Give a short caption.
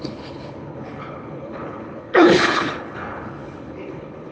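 A man's forceful breaths of effort while lifting a weight.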